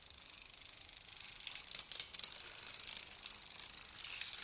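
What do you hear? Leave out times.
Motorised butterfly cat toy whirring and clicking steadily as its motor swings the butterfly around on its wire.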